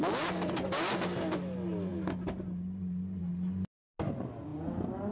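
Lamborghini Aventador V12 revved hard, with sharp cracks among the blips, then falling back to a steady idle. After a brief dropout about four seconds in, the revs climb again near the end.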